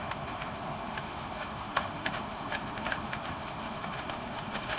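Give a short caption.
Light, irregular metallic clicks and ticks as a screwdriver turns a greased through-bolt into a 10MT starter motor's housing, tool tip and bolt knocking against the metal case.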